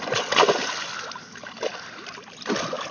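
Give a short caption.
Water splashing as a hooked muskie thrashes at the surface, in irregular bursts.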